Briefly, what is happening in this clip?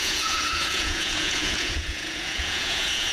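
Go-kart motor running at speed around an indoor track, heard on board.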